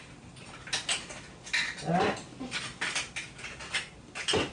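Light clicks and knocks of kitchen utensils and containers being handled on a counter, scattered irregularly, with a sharper knock near the end.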